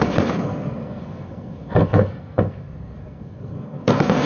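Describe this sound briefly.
Aerial fireworks shells bursting over a harbor.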